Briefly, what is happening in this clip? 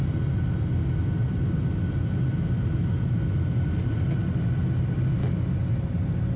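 Steady loud roar of a jet airliner's engines at climb power, heard inside the passenger cabin, with a faint steady whine over it.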